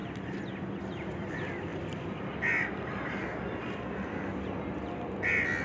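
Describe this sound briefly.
Birds calling in the background.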